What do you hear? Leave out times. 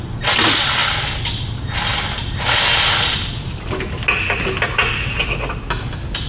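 Mechanic's tools working on a car's engine and drivetrain parts: scattered metal clicks, knocks and short tool bursts.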